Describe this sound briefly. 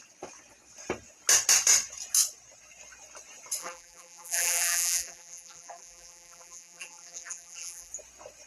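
Metal tongs clicking and scraping against a metal skillet as cube steaks are turned in gravy, over steady faint bubbling from the simmering pans.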